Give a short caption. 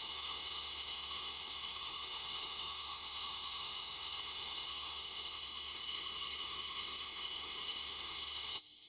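Gas brazing torch flame hissing steadily as it heats a copper pipe joint on a refrigerator compressor.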